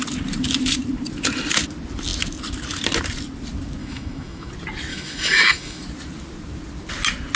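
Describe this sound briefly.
Split kindling being set against charred logs in a fire pit: soft crunches, scrapes and small wooden knocks over a faint steady low hum.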